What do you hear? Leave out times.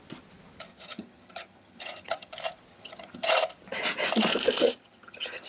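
Tic Tac mints rattling out of their plastic box and clattering onto the bottom of a stainless steel pot.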